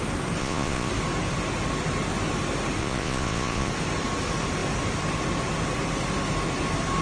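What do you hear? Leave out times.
Glass washing machine for curved mirror glass running: a steady, even rush of noise from its rotating brushes, high-pressure spray bars and air-knife dryer blowers, with a faint steady whine above it.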